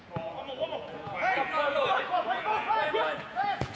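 Footballers' voices shouting and calling out, loud and overlapping, with a sharp thud of the ball being kicked near the end.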